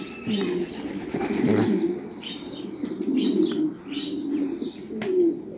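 Several domestic pigeons cooing, a continuous low warbling from the flock, with a few higher chirps and a single sharp click about four and a half seconds in.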